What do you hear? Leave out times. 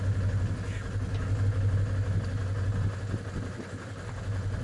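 ATV engine idling as it warms up in the cold, revved up a couple of times.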